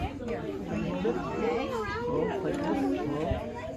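Indistinct chatter of many children's voices talking at once, with no single voice standing out.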